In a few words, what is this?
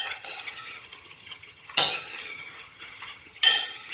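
spoon and bowl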